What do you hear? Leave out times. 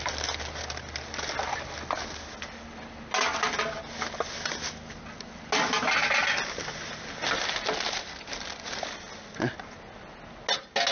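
Empty glass bottles and aluminium cans clinking and clattering in irregular knocks as they are handled and dropped among a pile of recycling, with plastic bags rustling in between.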